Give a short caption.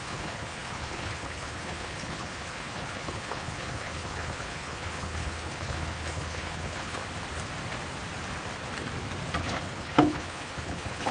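Steady rain falling, with a few short knocks and thuds.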